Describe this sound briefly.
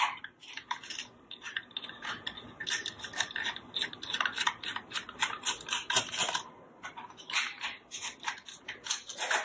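A small Phillips screwdriver backing tiny screws out of the plastic back of an IKEA VINDRIKTNING air quality sensor: a busy run of small clicks and scrapes of the metal tip on the screw heads and the plastic casing, broken by a few short pauses.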